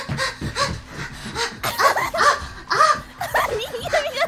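A person's voice imitating a dog: a quick run of short yaps, two or three a second, ending in a wavering whine.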